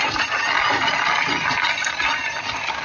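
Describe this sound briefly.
Plastic toy school bus pushed by hand along a rough, mossy stone wall: its plastic wheels rolling and scraping over the stone in a steady rattling scrape with many small ticks.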